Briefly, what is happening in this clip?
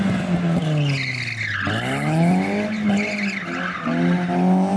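Rally car engine revving hard and dropping back again and again as the car slides around cones, with tyre squeal from the sliding tyres.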